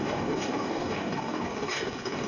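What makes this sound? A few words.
tractor engine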